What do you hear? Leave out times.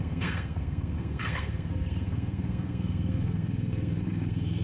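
Busy city street traffic: engines running steadily.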